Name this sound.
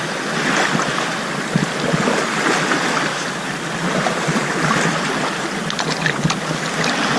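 water splashing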